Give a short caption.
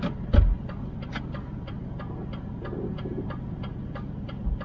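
Cabin noise of a 1999 Subaru Forester STB: a steady low hum with fast, regular faint ticking.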